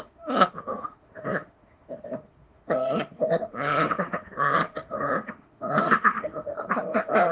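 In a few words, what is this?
duck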